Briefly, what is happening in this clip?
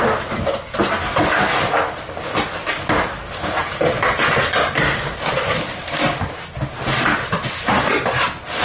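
Cardboard shipping box being opened by hand: the sealed lid pulled and the flaps torn apart, giving an irregular run of scraping, crinkling and sharp cardboard snaps.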